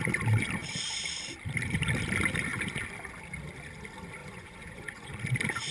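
Scuba regulator exhaust bubbles recorded underwater, coming in three bubbling bouts a few seconds apart with the diver's breaths, with a thin high hiss after the first bout.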